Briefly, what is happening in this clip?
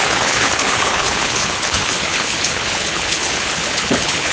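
Steady rain falling on leaves, soil and plant pots: a continuous patter of many small droplet taps.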